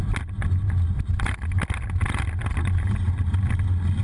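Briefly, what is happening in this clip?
Wind and road rumble on a bicycle's handlebar-mounted GoPro as the bike rides along: a steady heavy low rumble with frequent small rattles and crackles.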